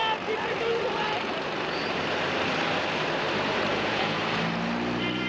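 Bus and street traffic noise with scattered voices. Near the end, a steady engine note rises slightly in pitch.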